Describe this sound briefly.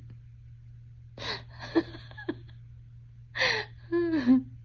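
A person's breathy, wordless vocal sounds: three short clusters of gasps and sighs with a soft murmured voice, over a steady low hum.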